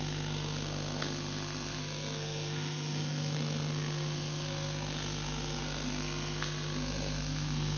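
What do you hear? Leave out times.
A steady electrical hum with hiss that swells and fades slowly.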